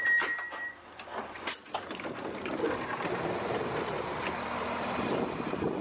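A train door's warning beep, one steady high tone lasting about a second, with clunks from the door mechanism as the passenger door opens. After that comes the steady noise of the diesel train standing at the platform.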